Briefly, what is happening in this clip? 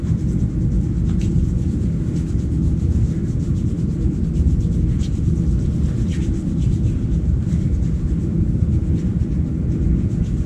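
Steady low room hum with faint, soft rustling of hands rubbing together.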